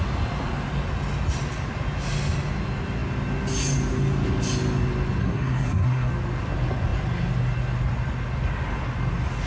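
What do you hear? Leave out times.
Freight train of auto-rack and double-stack cars rolling past, wheels clattering over the rails.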